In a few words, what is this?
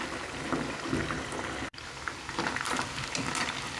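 frying oil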